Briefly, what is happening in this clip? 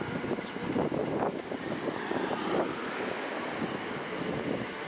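Electric commuter train's coaches passing close by at speed: a steady, loud rush of steel wheels on rail, with faint tones that drift up and down.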